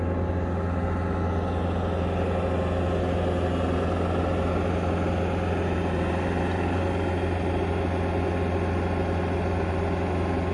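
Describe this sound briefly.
Bobcat compact track loader's diesel engine running steadily under load, powering the hydraulic driver that turns a steel ground screw into the ground.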